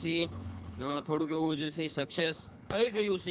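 Men's voices talking and calling, with a steady low hum beneath them that stops about a second in.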